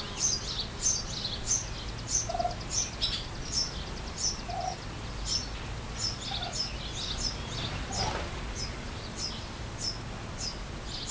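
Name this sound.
birds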